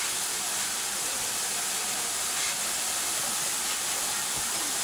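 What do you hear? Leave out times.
Steady loud hiss of steam from LMS Black Five steam locomotive 44767 moving slowly forward with its cylinder drain cocks open.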